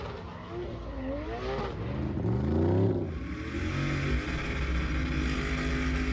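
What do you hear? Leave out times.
Burnouts: engines revved hard and held at high rpm while the tyres spin and squeal.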